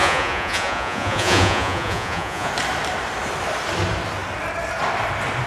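Ice hockey play around the net: sticks, skates and puck knocking on the ice and boards, with a quick run of loud thuds near the end as players crowd the crease and the goalie goes down to block.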